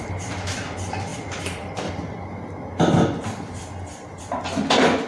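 Hairdressing scissors snipping through a thick bunch of long straight hair: a run of quick, small crunching snips, with two louder sounds, about two and a half seconds in and near the end.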